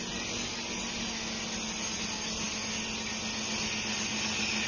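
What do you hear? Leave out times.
Makita MLT100 table saw running and ripping wood, the blade cutting steadily through the stock.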